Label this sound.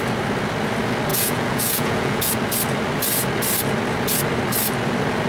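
spray paint can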